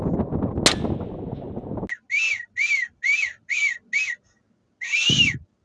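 Low wind rumble for about two seconds, then five short, high whistle-like calls about two a second, each rising and falling in pitch, followed by one longer call.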